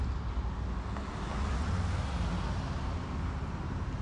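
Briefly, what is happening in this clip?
City street traffic: about four cars drive past one after another, each swelling and fading, over a steady low rumble.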